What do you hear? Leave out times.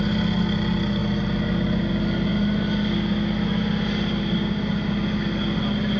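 LMPC-class sports-prototype race car's engine idling, close by, with a steady pulsing note.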